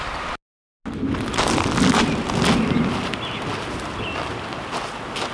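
Footsteps on a dry forest floor of pine needles, dirt and stones, as a hiker walks away. About half a second in there is a brief moment of dead silence.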